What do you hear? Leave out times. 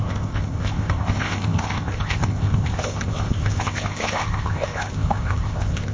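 Water dripping and trickling off a fishing net as it is hauled hand over hand into a wooden boat, with many small scattered drips and splashes over a low steady rumble.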